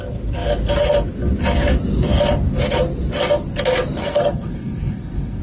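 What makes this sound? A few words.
hands handling parts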